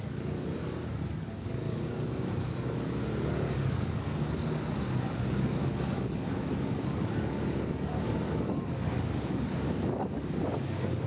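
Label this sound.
bus engine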